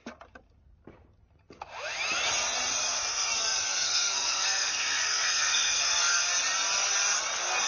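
Makita cordless sliding miter saw spinning up about one and a half seconds in, its motor whine rising fast, then running steadily as the blade cuts through a wooden board. A few light handling clicks come before it starts.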